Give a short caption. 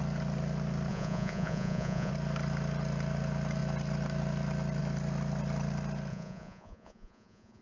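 Engine of a red tracked chain trencher running steadily at working speed while digging a trench.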